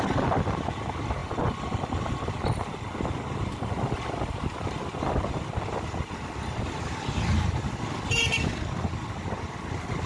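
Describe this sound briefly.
Road traffic heard while riding a motorcycle: steady engine and road noise, other vehicles passing, and a horn tooting now and then.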